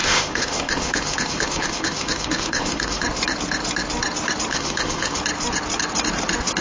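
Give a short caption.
Willcox & Gibbs single-thread chain-stitch sewing machine running.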